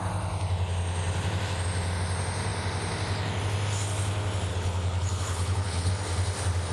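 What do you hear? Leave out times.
A long rake of BCNA covered freight wagons rolling slowly past, with a steady low drone and wheels clicking over the rail joints.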